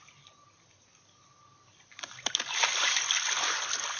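A golden retriever leaping off the bow of an inflatable kayak into a lake. A big splash comes suddenly about two seconds in, followed by continued splashing and sloshing water as it hits the water and starts to swim.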